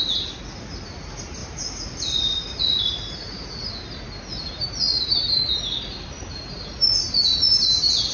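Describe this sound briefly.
Forest birds singing in the dawn chorus.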